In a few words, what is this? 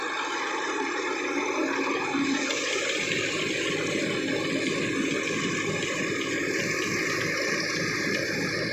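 rice mill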